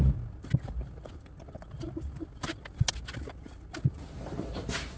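Sheet-metal air-intake heat shield being handled on a workbench while a rubber edge gasket is pressed onto its rim: scattered knocks and taps, the loudest a sharp knock about three-quarters of a second in.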